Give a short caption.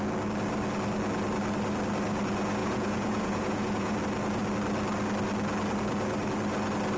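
Helicopter in flight: a loud, steady drone of engine and rotor noise with an unchanging low hum.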